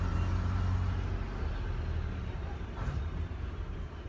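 Bristol RELL6L bus's rear-mounted Leyland six-cylinder diesel engine running under way, a steady low drone heard from inside the passenger saloon, easing a little past the middle.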